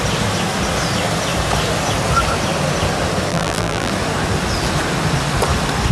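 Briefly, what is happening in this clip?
Outdoor ambience on a woodland trail: a steady low rumble of wind on the microphone.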